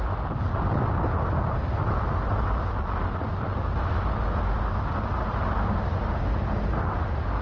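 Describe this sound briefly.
Wind buffeting the microphone of a camera carried while windfoiling: a steady, unbroken rush of noise, heaviest in the low end.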